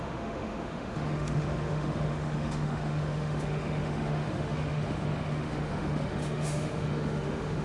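Electric freight locomotive running with a steady low hum that sets in about a second in over a constant rumble. A few faint clicks and a brief hiss come about three-quarters of the way through.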